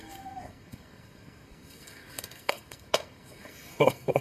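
Small metal fragments of a shattered gearbox third gear tapping and clicking onto a hard plastic tray as they are squeezed out of a cloth sock filter. Several sharp separate ticks come from about halfway in, bunched together near the end.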